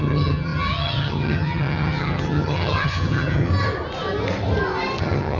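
Many children's voices at once, chattering and calling out over one another in a large hall.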